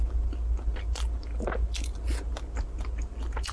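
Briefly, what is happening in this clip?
Close-miked biting and chewing of cream-filled pastry puffs: many small, sharp mouth clicks and smacks, irregular throughout, over a steady low hum.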